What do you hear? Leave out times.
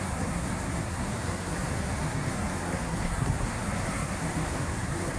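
Car ferry under way: a steady low drone from the ship's machinery, with wind noise over the deck.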